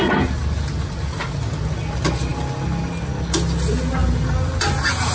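A stainless steel pot lid clanks down with a short ringing, then a ladle clinks a few times against a metal wok of stir-fried vegetables over a steady low rumble.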